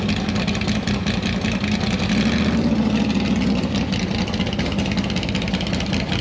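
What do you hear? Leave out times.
Car engines running at a steady idle.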